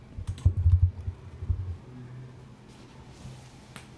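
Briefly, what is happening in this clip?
A few faint computer-mouse clicks and soft knocks from handling on the desk, scattered over a low room hum.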